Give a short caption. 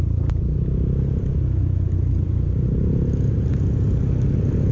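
Motorcycle engine running while riding, its pitch rising and falling several times with the throttle.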